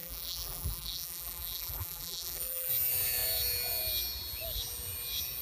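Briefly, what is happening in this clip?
E-flite micro P-40 Warhawk RC plane flying overhead.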